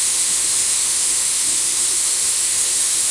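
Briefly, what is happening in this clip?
A steady, even high-pitched hiss with no distinct calls, splashes or lapping.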